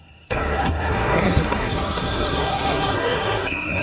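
Busy city street traffic with several car horns honking in long held tones over crowd voices, cutting in suddenly about half a second in after a brief silence.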